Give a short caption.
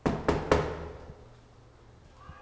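A fist knocking on a door: one knock.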